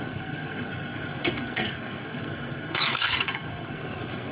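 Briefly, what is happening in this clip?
Wire whisk stirring simmering tamarind chutney in a metal pan, scraping and clinking against the pan.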